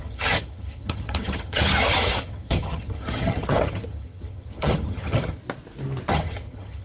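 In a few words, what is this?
knocks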